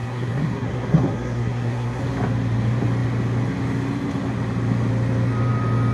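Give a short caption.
Volvo EC210 crawler excavator's diesel engine running steadily as it digs, with occasional knocks of rock.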